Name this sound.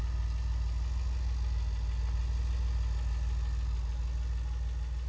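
car engine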